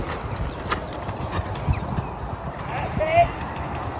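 Hoofbeats of a horse cantering on an outdoor arena surface, a run of soft, uneven thuds.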